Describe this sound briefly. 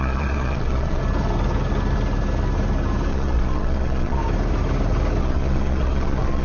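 A steady engine drone at a constant pitch, with a rush of wind noise over it. It holds even throughout.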